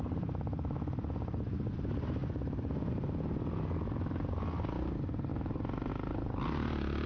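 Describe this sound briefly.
Yamaha Raptor 700R quad and dirt-bike engines running under way, rising and falling in pitch as they rev.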